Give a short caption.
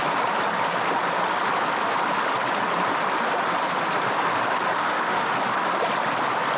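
Small rocky stream rushing and splashing over a little cascade in a steady, unbroken flow.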